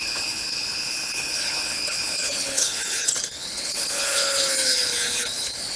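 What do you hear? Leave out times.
Small corded rotary tool (die grinder) cutting into a vehicle trim panel: a high whine that sags and recovers again and again as the bit bites in and eases off, with a few brief stops and spin-ups.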